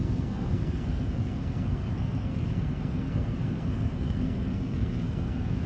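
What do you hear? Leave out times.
Steady low rumble of a vehicle running, heard from inside its cab.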